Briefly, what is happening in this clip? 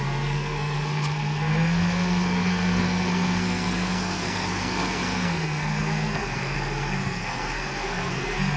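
Escorts Digmax backhoe loader's diesel engine running steadily while the backhoe arm is worked.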